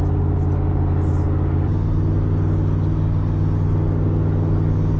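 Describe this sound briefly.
Cammed V8 pickup engine and exhaust droning steadily inside the cab at highway speed.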